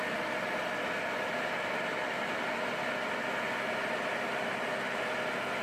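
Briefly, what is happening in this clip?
Boat travel lift running under load as it hoists a wooden cruiser in its slings: a steady engine drone with a mechanical whine from the lifting gear.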